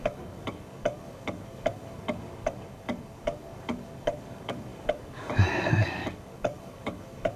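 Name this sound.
clock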